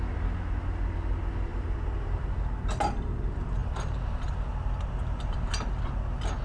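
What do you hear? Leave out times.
Sharp metal clicks and clinks over a steady low rumble.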